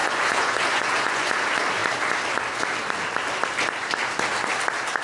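Congregation applauding, with one nearby pair of hands clapping steadily about four times a second, standing out over the rest.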